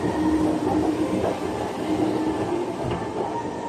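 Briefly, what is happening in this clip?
Escalator machinery running: a steady mechanical rumble with a faint hum and whine.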